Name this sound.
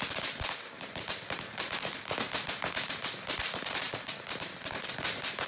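firework fountain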